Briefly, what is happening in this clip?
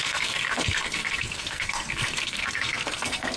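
Cornflake-coated chicken pieces deep-frying in hot oil.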